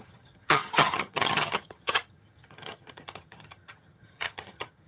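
A quick, irregular run of sharp knocks and clicks, dense for the first couple of seconds and then thinning to scattered taps.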